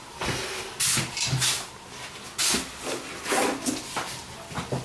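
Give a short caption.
Handling sounds in a small room: scattered clicks, knocks and rustles of things being moved about on a wooden desk.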